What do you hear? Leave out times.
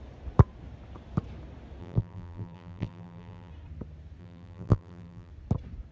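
Football being kicked and stopped: a series of sharp thuds of boot on ball and ball on the goalkeeper's gloves, about seven in all.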